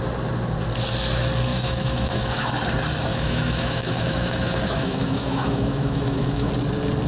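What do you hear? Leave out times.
Food sizzling on a hot street-stall griddle.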